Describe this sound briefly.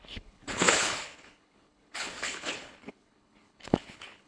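A kitten moving about inside a brown paper bag, the paper crinkling and rustling in repeated short bursts.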